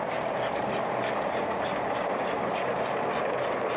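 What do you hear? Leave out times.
S gauge model steam locomotive, a custom PRR M-1 4-8-2 built on an American Flyer K-5 boiler, running with a freight train: a steady whir of its motor and gearing with the rattle of wheels on the track.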